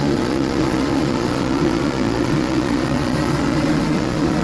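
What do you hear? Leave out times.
Dust extractor's fan running, a steady machinery drone with a held hum tone throughout.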